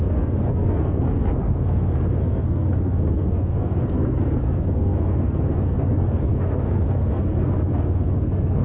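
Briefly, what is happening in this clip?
Harley-Davidson Road Glide's V-twin engine running steadily at cruising speed, mixed with heavy wind noise on the microphone.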